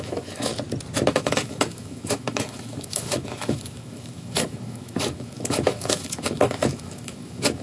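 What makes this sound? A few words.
slime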